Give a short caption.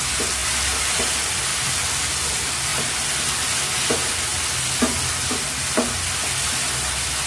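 Mushrooms and peppers sizzling in oil in a nonstick frying pan as the last of their water cooks off.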